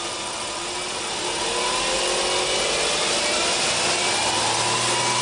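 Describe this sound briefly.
Subaru Impreza 1.5i-S Limited's 1.5-litre flat-four (boxer) engine idling steadily.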